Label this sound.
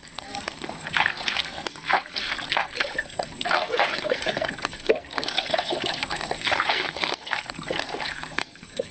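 water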